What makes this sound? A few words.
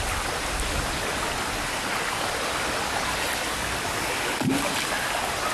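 fishing line splash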